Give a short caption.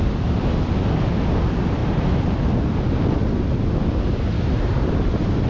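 Loud, steady wind noise from high-speed airflow over a helmet-mounted action camera's microphone in wingsuit flight, a constant low rushing with no breaks.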